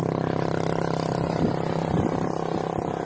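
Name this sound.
motorcycle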